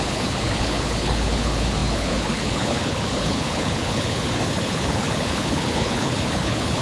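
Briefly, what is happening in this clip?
Rushing white water of a river tumbling over rapids.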